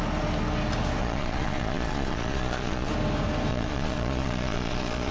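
Caterpillar skid steer's diesel engine running steadily, with a constant low hum.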